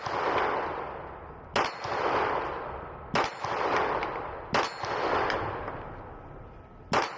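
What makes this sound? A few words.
pistol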